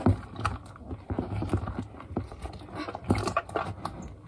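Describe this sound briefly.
A hand mixing fluffy slime in a plastic bowl: irregular wet slaps and knocks as the slime is pressed and turned.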